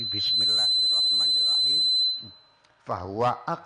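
Public-address microphone feedback: a loud, steady high-pitched tone that swells up, holds for about two seconds and dies away about halfway through, over a man's voice.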